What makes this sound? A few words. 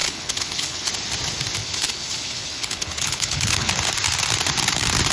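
fountain firework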